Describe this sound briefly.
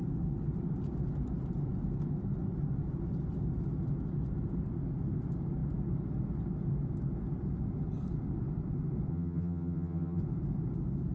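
Steady, loud cabin noise of a jet airliner in cruise flight, a constant low rumble of engines and airflow heard inside the cabin.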